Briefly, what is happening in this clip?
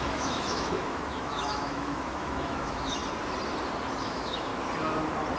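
Small birds chirping and singing, many short high calls in irregular succession, over a steady hiss of outdoor background noise.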